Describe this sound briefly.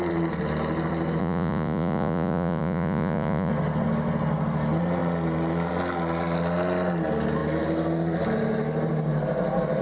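Ferrari LaFerrari FXX K's naturally aspirated V12 idling, blipped repeatedly in short revs that rise and fall back.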